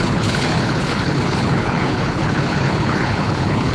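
Steady low rumble and hiss of fire engine pumps running and hose streams spraying water, with a brief brighter hiss about half a second in.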